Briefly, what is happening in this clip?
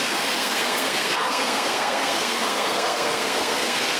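Detachable chairlift running: a steady mechanical rumble with faint rattling from the haul rope and chairs passing over the rollers.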